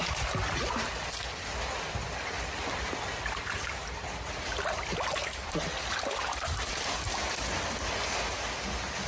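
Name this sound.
water splashing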